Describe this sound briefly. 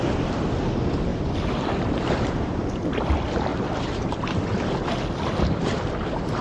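Choppy sea slapping and splashing against a sea kayak's hull, in frequent short slaps, over steady wind buffeting the microphone.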